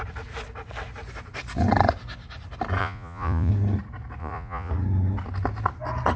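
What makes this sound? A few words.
wolfdog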